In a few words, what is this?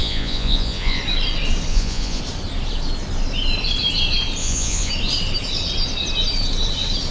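songbirds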